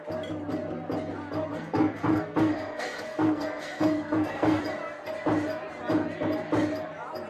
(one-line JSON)
{"title": "เชียงใหม่, Thailand (Khong dance dinner) - เชียงใหม่, Thailand (Khong dance dinner) 3", "description": "Khong dance dinner in Old culture center, Chiang Mai; 26, Jan, 2010 (Sword dance)", "latitude": "18.75", "longitude": "98.97", "altitude": "303", "timezone": "Asia/Taipei"}